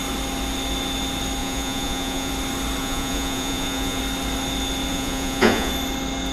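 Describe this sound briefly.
Doosan Puma 300C CNC lathe's gear-head spindle running, a steady machine hum with a high whine.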